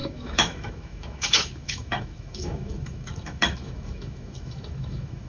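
Close-miked chewing of a mouthful of chapagetti noodles: irregular soft, wet clicks of the mouth.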